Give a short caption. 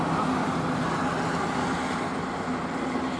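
A heavy diesel truck's engine pulling under load.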